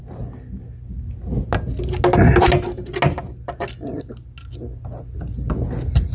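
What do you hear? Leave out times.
Needle-nose pliers clicking and scraping against a stuck rubber raw-water pump impeller and its brass pump housing as the impeller is wiggled and pulled to break it loose from its shaft.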